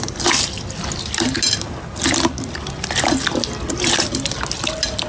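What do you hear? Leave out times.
Hands squishing and kneading clear slime mixed with small beads: wet squelching with many irregular small pops and crackles.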